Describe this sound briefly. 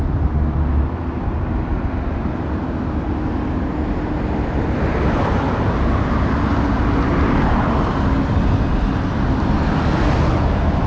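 Diesel big rigs and road traffic passing at close range, with a steady engine drone.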